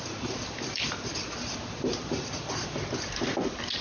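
Dry-erase marker writing on a whiteboard: faint, a handful of short strokes.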